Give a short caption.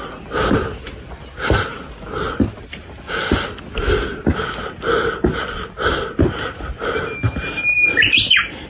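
Heavy, rhythmic panting of a hiker labouring under a 20 kg backpack.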